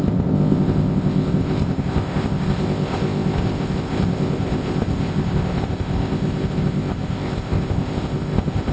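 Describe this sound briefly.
A drone's electric motors and propellers running steadily as it hovers, heard through the camera on the drone itself: a constant hum at one pitch over a rushing noise.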